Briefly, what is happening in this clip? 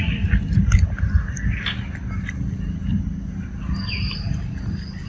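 A macaque biting into and chewing a ripe mango, with wet clicks and smacks of eating.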